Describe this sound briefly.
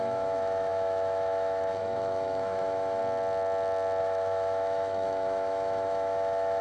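Wahl electric hair clipper buzzing steadily at one unchanging pitch with many overtones as its blade runs over short hair on a head. The clipper sounds very close and loud because the camera is fixed to the clipper.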